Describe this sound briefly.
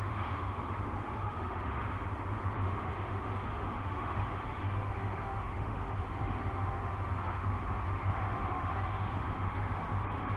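Steady low background rumble with a faint hiss above it.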